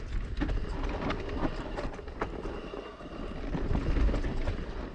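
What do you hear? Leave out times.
Santa Cruz Bullit e-mountain bike descending a dirt forest trail: tyres rolling over dirt and roots with steady rattling and clicking from the bike.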